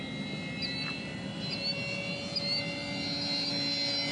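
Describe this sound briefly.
Electric motor and propeller of a Parkzone P-47 radio-controlled model plane whining in flight.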